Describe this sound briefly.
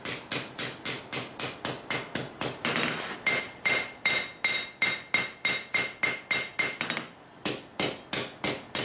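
Hand hammer forging a red-hot railroad-spike knife blade on an anvil.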